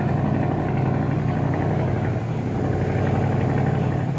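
Motorboat engine running steadily, a constant low hum.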